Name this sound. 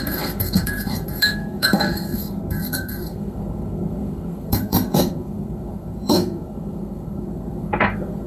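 fork in mug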